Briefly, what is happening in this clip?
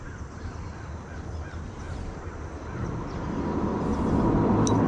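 Spinning reel being cranked.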